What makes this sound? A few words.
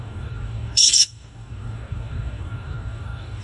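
parrot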